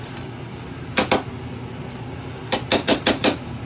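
Small plastic acrylic paint containers clicking and knocking together as they are handled and picked through. Two clicks about a second in, then a quick run of about six clicks near the end.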